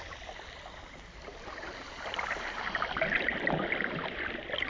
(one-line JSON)
{"title": "Port Racine France - Port Racine", "date": "2017-01-09 16:38:00", "description": "Under water at Port Racine with Aquarian H2a Hydrophone, Zoom H6", "latitude": "49.71", "longitude": "-1.90", "altitude": "3", "timezone": "Europe/Berlin"}